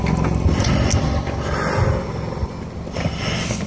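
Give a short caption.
Wind rumbling on the microphone while someone walks to a car.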